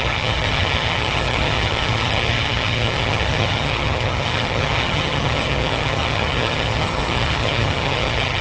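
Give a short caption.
Loud, steady rush of freefall wind buffeting the microphone of a skydiver's helmet-mounted camera.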